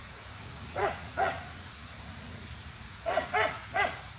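A dog barking, five short barks: two about a second in and three near the end, over the steady hiss of hard rain.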